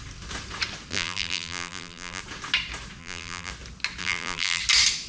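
Ratchet clicks and metallic clicks from a long torque wrench worked on the crankshaft main bearing cap bolts of a 6.0 L LQ4 V8 block, as the bolts are tightened a further angle past their torque setting. The clicks are scattered, with the loudest bunch near the end.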